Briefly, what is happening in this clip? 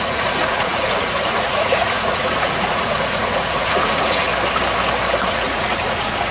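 Shallow river running over stones: a steady rush of flowing water.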